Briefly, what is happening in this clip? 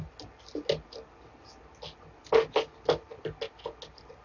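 Irregular soft clicks and scratches from a kitten being syringe-fed formula and held against a person's chest.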